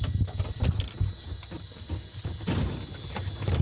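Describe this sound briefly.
Irregular low thumps, knocks and rustling of handling and movement inside a wrecked helicopter cabin, over a faint steady high tone.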